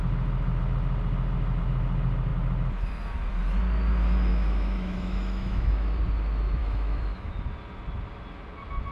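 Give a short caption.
Diesel engine of a wheel loader running steadily.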